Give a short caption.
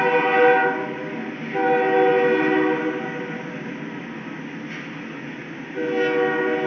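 Diesel locomotive's multi-chime air horn sounding the grade-crossing signal: two long blasts, a short one.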